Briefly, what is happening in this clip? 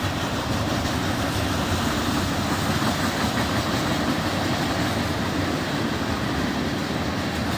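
Freight locomotive horn blowing.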